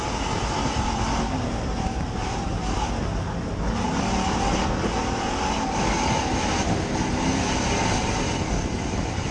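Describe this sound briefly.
Dirt oval race car's engine heard from inside the cockpit, running hard under racing load, its pitch rising and falling as the driver lifts and gets back on the throttle.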